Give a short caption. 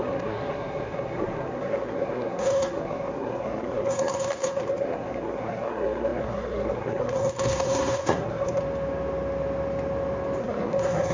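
Stick (MMA) arc welding on thin sheet steel with a small 130 A inverter welder: the electrode arc crackles and spits in six short bursts.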